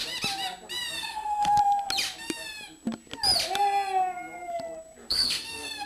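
Pug howling and whining for a toy held out of her reach: a series of high, squeaky calls, several drawn out into long tones that slowly fall in pitch.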